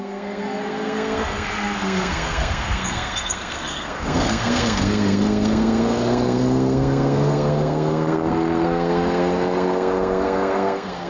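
On-board sound of a Polonez 2000 Rally car's engine under hard driving: the revs fall off for a couple of seconds, then climb steadily through one long pull in gear, and drop sharply at an upshift near the end.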